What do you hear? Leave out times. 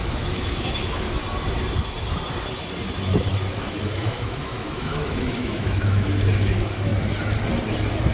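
Outdoor street ambience.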